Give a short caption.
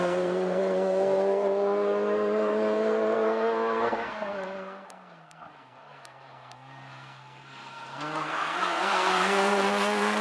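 Renault Clio RS rally car's four-cylinder engine revving hard on a stage, its pitch climbing in long pulls and dropping at each gear change.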